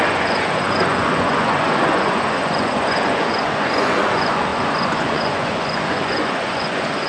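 Steady outdoor background noise with the faint chirping of insects, a high pip repeating about three times a second.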